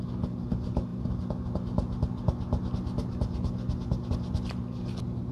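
Cotton swab scrubbing stain remover along the edge of a black leather loafer: a quick run of short, scratchy rubbing strokes that stops about four and a half seconds in, over a steady low hum.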